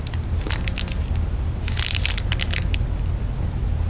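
Silver wrapper of a 3 Musketeers candy bar crinkling as it is handled. There are a few crackles near the start and a denser burst of crinkling about two seconds in.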